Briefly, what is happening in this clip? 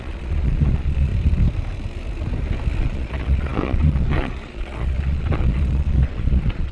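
Mountain bike rolling over a rough trail: a heavy, uneven rumble of wind and tyre noise on a helmet or bike-mounted action camera, with scattered rattles and knocks from the bike.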